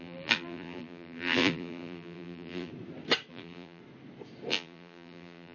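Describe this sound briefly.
Small magnetic balls clicking sharply as slabs of them are snapped together, at irregular intervals, with a few short rattling bursts as rows of balls slide and roll against one another.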